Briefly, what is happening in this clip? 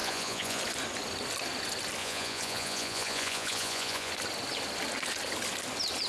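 Wet mud and muddy water being dug, scooped and sloshed by hand.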